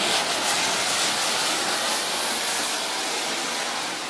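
Standard Fireworks tricolour fountain (anar flower pot) burning, spraying sparks with a loud, steady rushing hiss.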